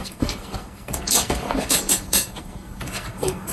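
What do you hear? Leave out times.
Scattered light taps and clicks with faint rustling as a beagle puppy and a guinea pig move about a cloth-lined wooden crate.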